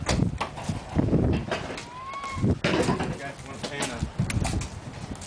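Footsteps crunching on gravel at a walking pace, with indistinct voices and a brief rising tone about one and a half seconds in.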